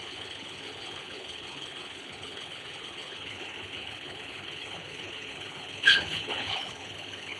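Steady mechanical hum and hiss, with a sudden sharp clatter about five and a half seconds in followed by a few lighter knocks.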